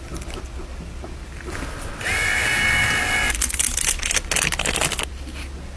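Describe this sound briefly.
Close-up handling sounds of pressed eyeshadow being repaired: a metal spatula scraping and crumbling the powder and a clear acrylic block pressing it flat, with small scratchy clicks over a low steady hum.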